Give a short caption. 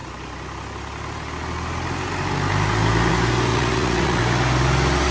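Isuzu 6WF1 inline-six diesel engine on a test stand, idling.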